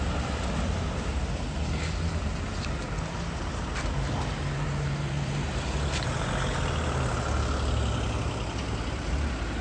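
Motor vehicle engines running in street traffic: a steady low drone with some shifts in pitch and a few faint clicks.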